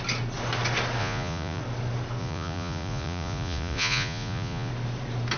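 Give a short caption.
Kitchen work clatter.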